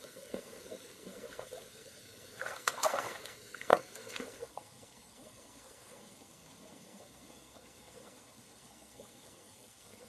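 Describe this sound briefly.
Shallow muddy pond water splashing and sloshing as hands grope along the bottom for shellfish, with a few sharp knocks.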